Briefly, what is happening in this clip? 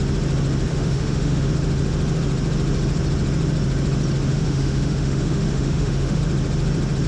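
Helicopter engine and rotor running, a loud, steady low drone with several held tones and an even hiss that does not change.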